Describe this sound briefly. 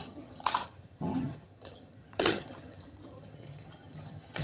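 Close-up eating sounds of chicken being chewed and picked at with the fingers: a few sharp wet clicks and lip smacks.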